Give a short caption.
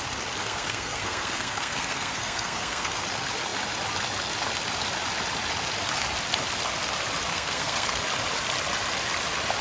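Steady outdoor street ambience: a continuous, even rushing hiss with a few faint ticks.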